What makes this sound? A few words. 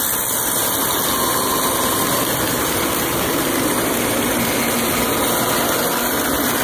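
model train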